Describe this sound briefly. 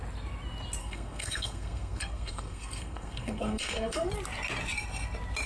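Metal spoons clinking and scraping on plastic plates and bowls during a meal, in scattered short clinks.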